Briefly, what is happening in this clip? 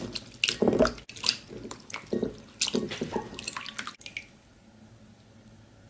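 Hands rubbing and swishing prunes in a bowl of water, with irregular splashing and squelching strokes.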